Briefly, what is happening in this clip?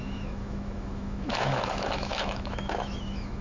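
Hands rummaging through small items, rustling and clattering in a few short bouts, with separate light clicks and taps in between.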